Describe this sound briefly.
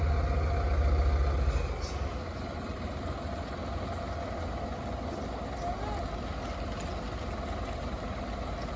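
Diesel engines of large fire trucks driving slowly past one after another.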